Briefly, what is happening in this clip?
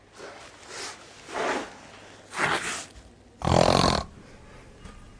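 A girl putting on a snore as she plays a sleeping dog.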